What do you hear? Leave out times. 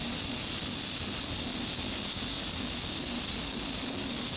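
Dense, overloaded roar of a packed rock-concert crowd between songs, with a low steady hum underneath.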